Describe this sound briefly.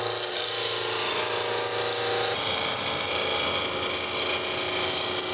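Spindle roughing gouge cutting a square ash spindle blank spinning on a wood lathe, knocking off the corners and rounding it to a cylinder.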